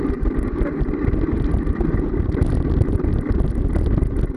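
Wind buffeting on a bicycle-mounted camera's microphone, mixed with the rumble and rattle of the bike's tyres rolling over a brick-paved path: a loud, steady, low rumbling noise.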